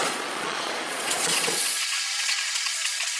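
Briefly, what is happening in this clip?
Red-hot steel blade sizzling and hissing as it is quenched for hardening in a quench tank, with sharp metallic clinks and knocks as it is worked in the tank.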